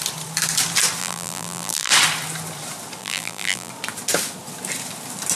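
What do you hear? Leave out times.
Sharp cracks and knocks at irregular intervals, about fifteen in all.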